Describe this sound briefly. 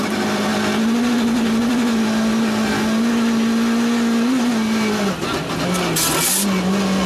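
Rally car engine heard from inside the cabin at speed, held at high revs.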